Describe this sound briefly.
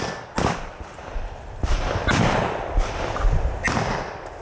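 A handgun fired repeatedly at targets: sharp shots in quick pairs and short strings, with brief pauses between them, about thirty shots in all.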